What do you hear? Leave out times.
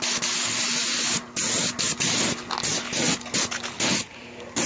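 Hose-fed lacquer spray gun hissing as crackle lacquer goes onto a cabinet door: a few short blasts.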